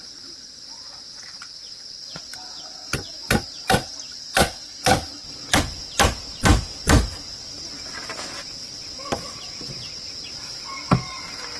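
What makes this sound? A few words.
hammer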